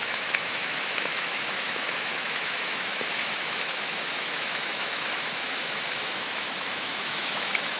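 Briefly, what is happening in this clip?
Heavy rain falling steadily, a dense even hiss with scattered sharper drop hits.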